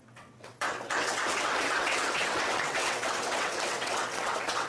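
Audience applauding. It starts suddenly about a second in as dense, loud clapping and begins to die away near the end.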